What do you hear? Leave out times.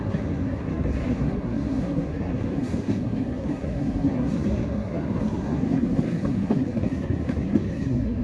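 Norfolk Southern mixed manifest freight cars (tank cars, covered hoppers and boxcars) rolling past at close range: a steady rumble of steel wheels on rail, with irregular clicks and clacks as the wheels cross rail joints.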